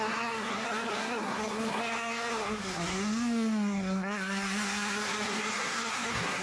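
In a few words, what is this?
rally car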